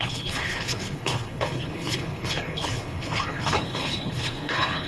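Rice flour and water being stirred into a thin paste in a bowl: irregular wet scraping with a few sharp taps against the bowl.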